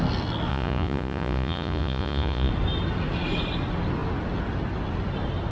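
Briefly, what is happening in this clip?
Motorcycle riding slowly in city traffic: a steady rumble of engine and road noise.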